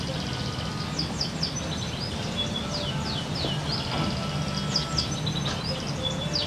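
Small birds chirping in short bursts of quick falling notes and brief whistles, four or five times, over a steady low hum of ambient outdoor noise.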